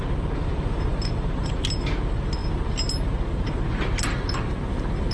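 Steel transport chain links clinking and rattling as the chain is handled and pulled over a flatbed load, a scatter of short metallic ticks, over a steady low rumble.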